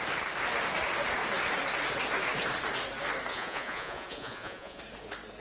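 A crowd applauding, the clapping dying away and thinning to scattered separate claps over the last few seconds.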